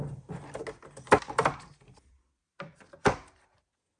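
Wooden-mounted rubber stamps being handled and set down in a clear plastic storage box: a few light wooden knocks, the sharpest about a second in and again past the three-second mark, between softer handling rustles.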